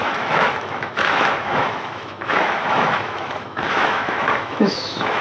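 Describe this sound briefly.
Hands mixing pakora batter of chopped onion, greens and flour in a plastic bowl.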